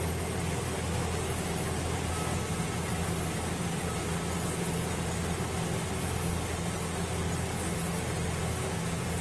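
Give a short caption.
Rice harvester's engine running loud and steady.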